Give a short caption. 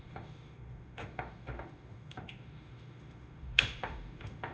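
A spoon stirring and mashing wet cat food in a small ceramic bowl.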